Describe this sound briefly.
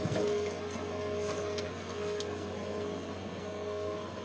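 Hitachi EX200 excavator's diesel engine running under load with a steady hum and whine.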